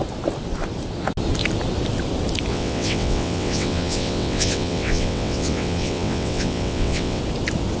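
Long-tailed macaque chewing food: irregular, crisp crunching clicks, several a second, over a steady low hiss.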